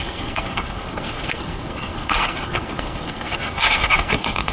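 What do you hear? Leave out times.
Scraping, rustling and scattered clicks of a hiker squeezing through a narrow sandstone slot, the camera and clothing brushing against the rock walls.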